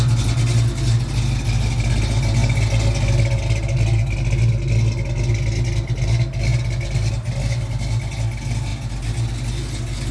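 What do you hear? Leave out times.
The 351 Windsor V8 in a 1968 Ford Falcon Sports Coupe idling steadily, with a deep, continuous low rumble.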